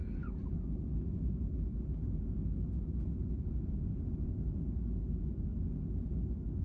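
Steady low rumble inside the cabin of a Boeing 737-700 taxiing, its CFM56-7B jet engines running at taxi power as the plane rolls along the taxiway.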